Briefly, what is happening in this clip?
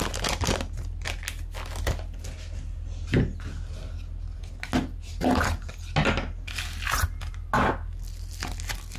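Small plastic bags crinkling and tearing as they are handled and opened, with beads pouring out of them into a glass bowl.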